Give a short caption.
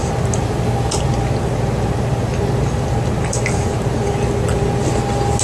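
A person eating a Klondike ice cream cookie sandwich: a few faint, scattered clicks and soft squishes of biting and chewing over a steady low background hum.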